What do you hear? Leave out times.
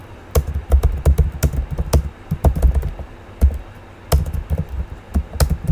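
Typing on a computer keyboard at a steady, unhurried pace.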